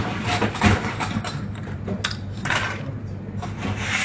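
Ice cubes clinking and knocking as they are added to a cocktail glass, several separate clinks.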